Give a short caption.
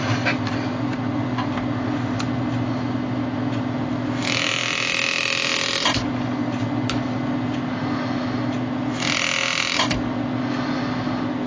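Power-assisted engraving graver cutting shading into a steel rifle grip cap.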